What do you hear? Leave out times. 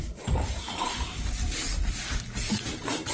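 Jindo dog moving about and sniffing close to the microphone, with soft irregular scuffs and clicks and a low rumble of handling noise.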